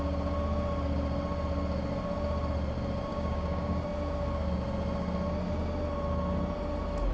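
Bomac TX-323S mini skid steer loader's 25 hp V-twin engine running steadily as the loader arms raise the bucket. A steady high whine runs over the engine and cuts off with a click about six and a half seconds in.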